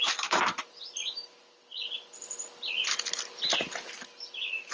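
Rustling and clatter of packages and plastic-wrapped items being shifted around inside a plastic storage tote, in several short bursts. Small birds chirp repeatedly in the background.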